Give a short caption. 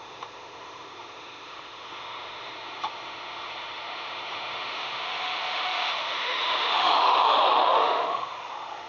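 ZD Racing Pirates 2 MT8 RC monster truck's electric motor whining on a full-speed run, fading as the truck drives away and rising again as it comes back.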